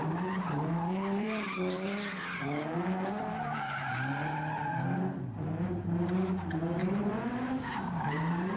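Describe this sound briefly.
A Nissan 350Z and a Toyota 86-type coupe doing donuts: their engines rev up and down over and over while the spinning tyres screech, loud throughout.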